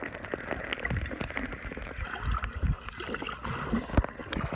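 Underwater sound of a child swimming in a pool, heard through a submerged camera: bubbling and churning water from his kicks and arm strokes, with irregular knocks and thumps.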